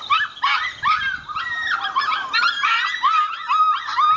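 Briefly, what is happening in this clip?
A litter of six-week-old puppies whining and yipping excitedly, many short overlapping rising-and-falling cries in a constant chorus.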